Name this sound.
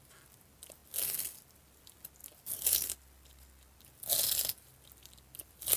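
tortoise eating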